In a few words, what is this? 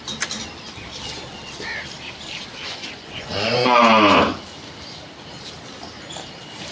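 cow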